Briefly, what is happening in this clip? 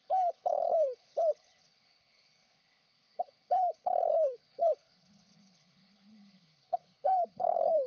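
Spotted dove cooing.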